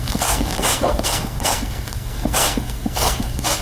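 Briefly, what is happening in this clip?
Trigger spray bottle of water squirted over and over onto a quilt.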